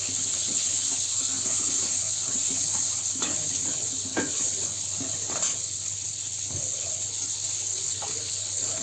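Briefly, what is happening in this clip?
Green peas frying with onion and ginger-garlic spice paste in a steel kadhai, sizzling steadily while a perforated steel slotted spoon stirs them, scraping and clinking against the pan now and then.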